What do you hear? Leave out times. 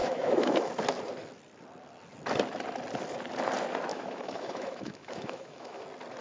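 Mountain bike descending a rough downhill trail: tyres rumbling over dirt and rocks, with the chain and frame rattling and clattering. Several harder jolts stand out.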